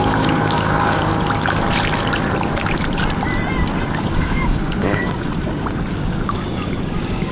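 Water splashing and sloshing as stranded catfish thrash in shallow muddy water, with scattered sharp splashes over a steady low rumble.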